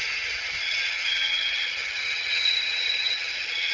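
H0-scale model of an ÖBB class 2068 diesel locomotive running slowly along the track: a thin, tinny mechanical rattle from its drivetrain and its sound-decoder speaker, with a high whine that comes and goes.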